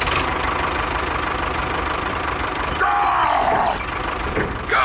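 The small engine of a home-built mini tractor running steadily. High, pitch-bending cries cut in about two and a half seconds in and again near the end.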